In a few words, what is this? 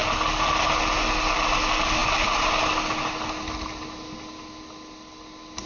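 electric motor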